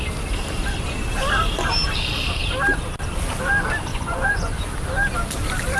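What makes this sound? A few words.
goose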